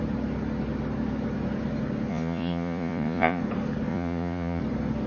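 A steady low mechanical hum, with a single light tap about three and a half seconds in.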